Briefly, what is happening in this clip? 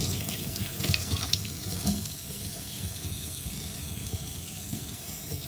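Kitchen tap running into a stainless steel sink with a wire rack, the stream splashing on the steel.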